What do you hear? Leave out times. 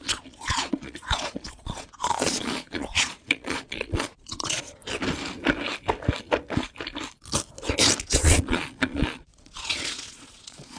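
Close-miked crunching and chewing of crisp, seasoned fried balls: repeated bursts of crackly bites with quieter chewing in between.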